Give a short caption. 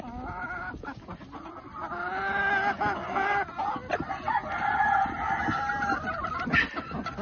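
A flock of hens and roosters clucking and squawking in busy bursts as they crowd and peck, with a rooster crowing and sharp taps of beaks on the apple.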